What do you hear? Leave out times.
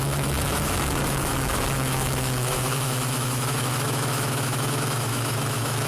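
Quadcopter drone's motors and propellers buzzing loudly and steadily on its own microphone, a constant low hum with a slight wavering in pitch.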